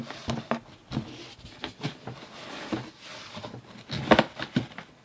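Groceries being rummaged and shifted inside a cardboard box: a string of light knocks and rustles, the loudest a sharp knock about four seconds in.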